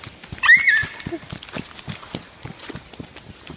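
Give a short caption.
Footsteps of small children and the person filming on a dirt track covered with fallen leaves, as a run of uneven short steps.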